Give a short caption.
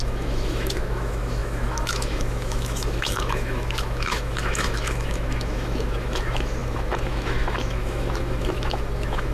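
Close-up eating sounds of a person chewing sushi rolls: irregular crisp crunches and wet mouth clicks, with no talking.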